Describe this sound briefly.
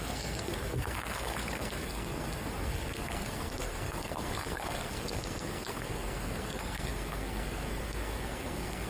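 Kayak paddle strokes in calm water.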